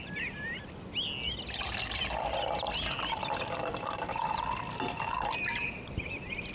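Water running or splashing for about four seconds, with small clicks near the end of it, over birds chirping in the background.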